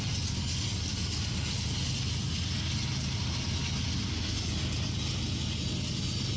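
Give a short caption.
Diesel freight locomotives rumbling steadily.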